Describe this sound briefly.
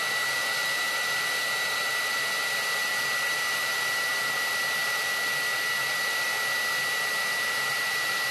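Hair dryer running steadily, blowing hot air onto a fuel injector, with a constant high whine over the rush of air.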